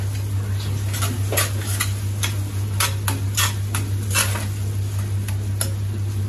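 Metal spoon clicking and scraping against a stainless steel kadhai as spices are stirred into a thick tomato-onion masala, in irregular clicks that bunch up in the middle, over a steady low hum.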